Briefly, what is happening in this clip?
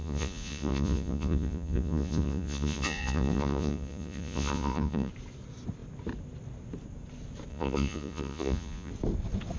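Wind on the microphone and water moving against a plastic kayak hull, with many short knocks and clatters as gear on the kayak is handled.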